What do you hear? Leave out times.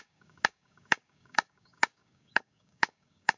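A wooden stick being split lengthwise by blows from a wooden club.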